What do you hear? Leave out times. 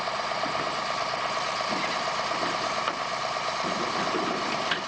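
Caterpillar D7H dozer's diesel engine running steadily as the dozer creeps back along a lowboy trailer deck.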